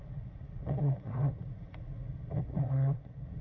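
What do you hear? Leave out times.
Inside a car driving on a wet road in rain and sleet: a steady low road and engine hum.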